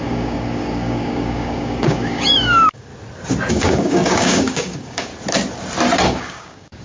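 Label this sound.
cat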